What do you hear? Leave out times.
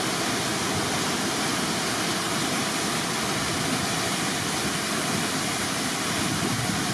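Water overflowing a reservoir dam's spillway and pouring down its concrete face, a steady, even rush of falling, splashing water.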